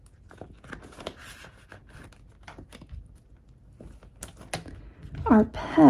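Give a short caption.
Soft rustling of paper banknotes and crinkling of clear plastic zipper pouches as cash is handled and a pouch is pulled open.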